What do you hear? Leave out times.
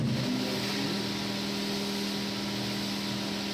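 Steady electric hum of a small furnace blower motor.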